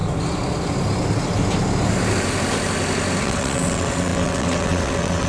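Bus engine running steadily with road noise, heard from inside the moving bus.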